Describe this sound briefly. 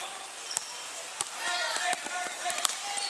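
A basketball bouncing on a hard court as it is dribbled.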